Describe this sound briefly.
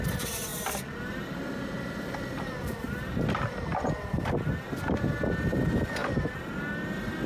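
Jungheinrich TFG435 LPG forklift running, its engine and hydraulic whine sagging and recovering several times.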